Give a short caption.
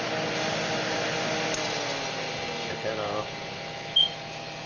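Steady hum of the cooling fans of an Altair 8800b computer and its disc drive running.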